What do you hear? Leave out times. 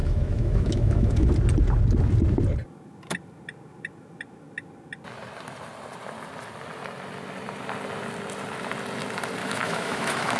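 A car driving.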